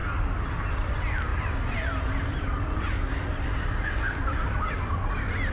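Birds calling in the tree canopy, with repeated sharp downward-sliding calls through a busy background chorus, over a low steady rumble.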